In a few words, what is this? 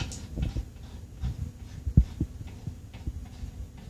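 tapping and sniff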